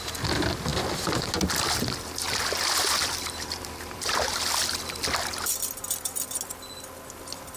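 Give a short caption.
Boat motor running steadily at trolling speed, with several bursts of clicking and rattling from fishing gear being handled on board.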